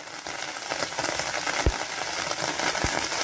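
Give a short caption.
Heavy rain falling on a flooded lane and its puddles.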